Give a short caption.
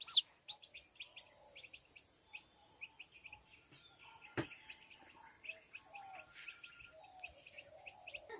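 Red junglefowl chicks peeping.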